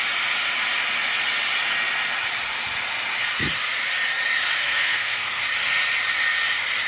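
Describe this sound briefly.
Dyson Airwrap running on its highest fan setting with middle heat: a steady rush of blown air with a thin high whine through it.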